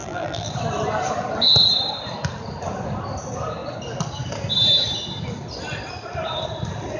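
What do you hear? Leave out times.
Indoor volleyball play in a large, echoing hall: volleyballs being struck and bounced, with short shrill tones cutting through.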